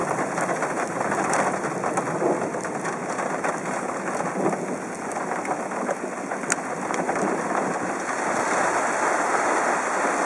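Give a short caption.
Thunderstorm rain and wind.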